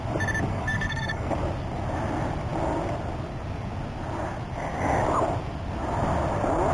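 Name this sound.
pinpointer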